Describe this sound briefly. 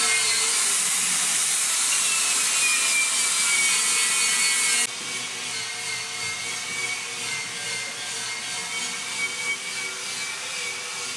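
Handheld angle grinder grinding steel: a high whine over a harsh rasp.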